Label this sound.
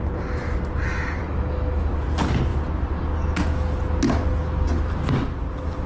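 crow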